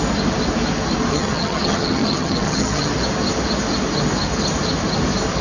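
Steady background hiss with a run of faint, evenly spaced high chirps, about five a second, that stops about two-thirds of the way through, and a few scattered higher chirps.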